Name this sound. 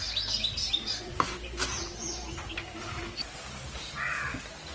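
crow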